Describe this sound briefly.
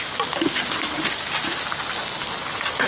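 Crepe batter sizzling on a hot griddle over a small wood-fired folding stove: a steady high hiss with a few sharp pops and crackles.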